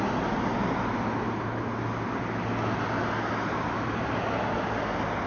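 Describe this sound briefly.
Boeing 737 twin-jet airliner passing low on final approach, its engine whine sliding down in pitch as it goes by. Afterwards a steadier, somewhat quieter engine noise carries on as it lands and rolls along the runway.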